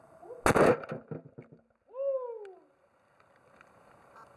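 A single loud bang as a 5 Ah 21700 lithium-ion cell bursts in thermal runaway, blowing off its top cap, with a brief dying rumble after it. About a second later comes a short rising-then-falling exclamation.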